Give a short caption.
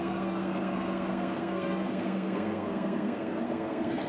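Scania OmniLink bus's diesel engine running as the bus drives along, a steady drone heard from inside the passenger cabin.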